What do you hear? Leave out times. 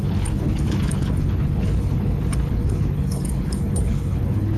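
Jeep Cherokee XJ engine running steadily as it drives a rough dirt trail, heard from inside the cab, with scattered rattles and clicks from the bouncing vehicle.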